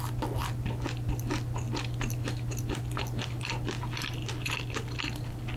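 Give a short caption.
Close-miked chewing of thick protein cookies: soft crunches and wet mouth clicks come in irregular clusters, with a low steady hum running underneath.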